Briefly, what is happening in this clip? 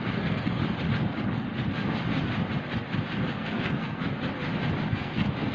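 Geothermal steam jet venting loudly and steadily through a crater in saturated beach sand, a sand volcano driven by overheated reservoir water flashing to vapour and throwing out sand.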